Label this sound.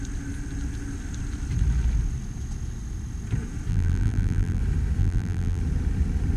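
engine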